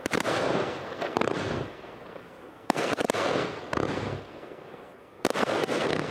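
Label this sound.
firework cake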